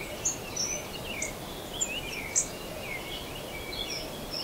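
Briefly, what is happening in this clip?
Small songbirds chirping faintly all around: a steady scatter of short, high notes and quick rising and falling chirps from several birds.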